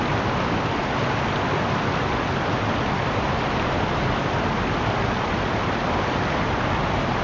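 Steady rushing noise with no pauses and no distinct events.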